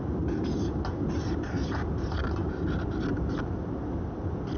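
Marker pen writing on a white board: short, irregular squeaking and scraping strokes, a few each second.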